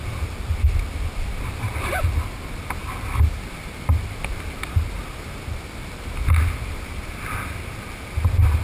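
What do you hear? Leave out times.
Motorcycle riding down a rough dirt track, heard through a helmet-mounted camera: irregular low thumps and knocks from bumps and wind on the microphone.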